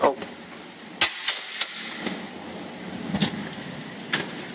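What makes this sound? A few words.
rain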